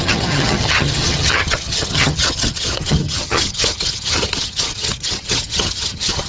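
Reflective foil bubble-wrap insulation crinkling as it is handled and cut with scissors: a dense, continuous stream of small crackles.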